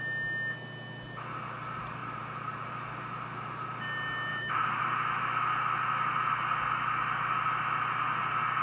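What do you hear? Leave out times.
Dial-up modem handshake: a few steady beeping tones of different pitches.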